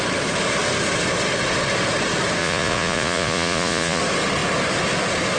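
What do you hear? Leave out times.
Heisler No. 6 geared steam locomotive working past with a train of open passenger cars: a loud, steady, continuous exhaust roar that does not let up, with the cars rolling by behind it.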